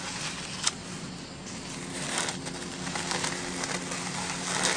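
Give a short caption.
Sheets of glossy cardstock rustling and sliding as one is laid on the pile.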